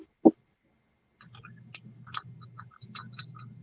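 A small glass hand bell being handled, with light clicks and taps and short, faint, high tinkles. A faint low hum comes in during the second half.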